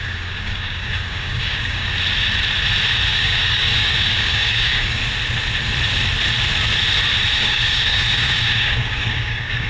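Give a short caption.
Wind rushing over the microphone of a moving motorcycle, with the engine and road rumble underneath.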